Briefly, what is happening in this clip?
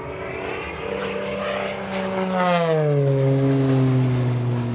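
Piston engine and propeller of an MXS aerobatic monoplane running at high power as it makes a pass.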